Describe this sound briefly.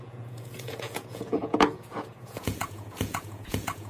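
Slime being crushed and squeezed by hand.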